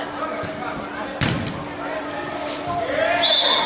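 A football struck hard once, a single sharp thud about one and a half seconds in that rings briefly in the sports hall, with players shouting around it.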